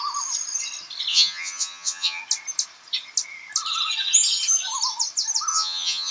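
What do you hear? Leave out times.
Several songbirds singing and calling, with quick trills and short repeated chirps.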